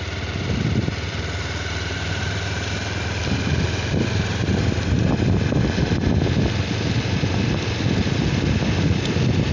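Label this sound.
motorcycle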